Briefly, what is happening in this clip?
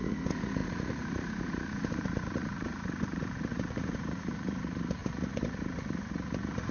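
Trials motorcycle engine running steadily, with no clear revving rises.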